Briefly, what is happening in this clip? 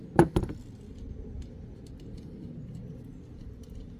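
Ratchet wrench with a 13 mm socket clicking through two last quick strokes as it backs off a nut.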